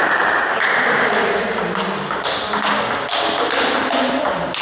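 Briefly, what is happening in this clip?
Table tennis rally: the plastic ball clicking sharply off the rubber-faced bats and bouncing on the table, back and forth in a quick, uneven rhythm of hits.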